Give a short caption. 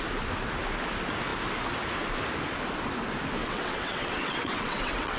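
Steady rush of a shallow creek flowing over rocks.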